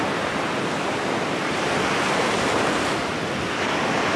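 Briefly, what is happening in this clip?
Ocean-wave sound.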